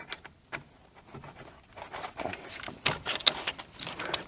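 Metal hand tools clicking and scraping against a rear brake caliper's retaining clip as it is pried at, in sharp, irregular taps that grow busier in the second half; the clip is stuck and does not come free.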